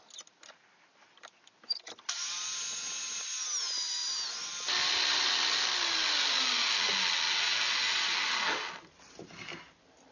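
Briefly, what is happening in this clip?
Drill press boring through a steel knife blank.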